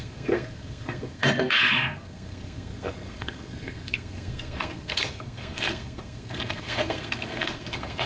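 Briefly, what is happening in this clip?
Drinking from a water bottle.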